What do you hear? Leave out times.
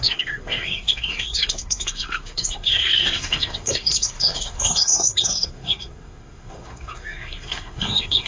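A mixed aviary of small finches and canaries chirping and calling continually, many short high calls overlapping, with wings fluttering as birds fly between perches and nest boxes.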